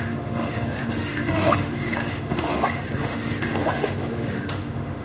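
Metal ladle stirring a thin dal in a large metal kadhai, scraping and clinking against the pan several times, over a steady low hum.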